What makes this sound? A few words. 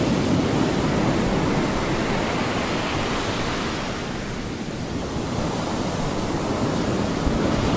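ocean waves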